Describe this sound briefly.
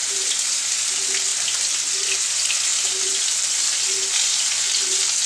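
Venison backstrap medallions searing in hot vegetable and olive oil in a skillet over medium-high heat: a steady sizzle dotted with small crackles as the oil spits around the meat.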